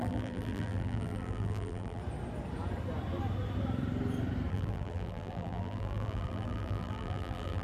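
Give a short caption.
Busy street traffic with a steady low rumble of engines and voices of people nearby, over the tapping of a knife chopping green chillies and herbs on a small wooden board.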